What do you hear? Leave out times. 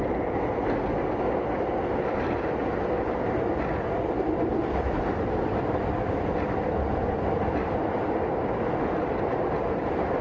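Toei 10-300 series (4th batch) subway train running between stations, heard from inside the car: a steady rumble of wheels on rail with a few faint rail-joint clicks.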